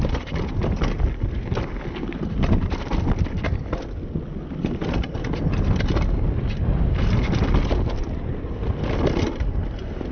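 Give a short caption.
Mountain bike riding fast down a rough dirt and rock trail: tyres crunching over stones and roots, with a constant clatter of knocks and rattles from the bike over the bumps.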